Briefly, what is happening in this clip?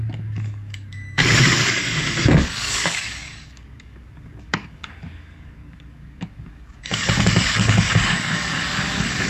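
Clicks and knocks of hard plastic controller-panel parts being handled and pressed into place.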